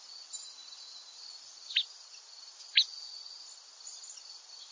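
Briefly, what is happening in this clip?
Small songbirds calling with many short, sharp chip notes at irregular intervals, over a steady faint high hiss.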